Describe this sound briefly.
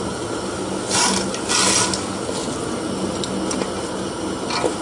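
Dry spaghetti going into a stainless-steel pot of boiling water.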